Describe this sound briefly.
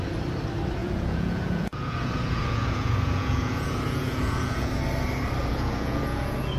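Street traffic.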